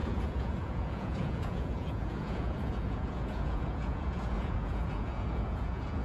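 A New York City subway 6 train running away along the elevated steel track: a steady rumble of wheels on rails that slowly fades as it recedes.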